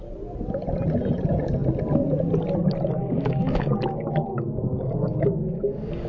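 Muffled underwater sound: water gurgling and bubbling with scattered small clicks over a low hum, swelling up over the first second or so.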